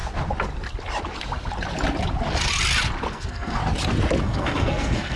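Fishing boat's engine running steadily while under way, with wind buffeting the microphone. There is a brief louder hiss about two and a half seconds in.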